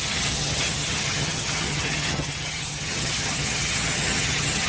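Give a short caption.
Gravity-feed paint spray gun hissing as compressed air atomises paint, over a steady low rumble.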